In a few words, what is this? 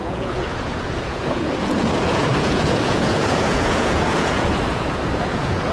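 waves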